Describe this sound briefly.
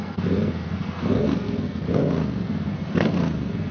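Sport motorcycle with a loud exhaust, heard from the rider's seat, revving repeatedly up and down through the gears. Sharp pops and crackles from the exhaust come between the revs.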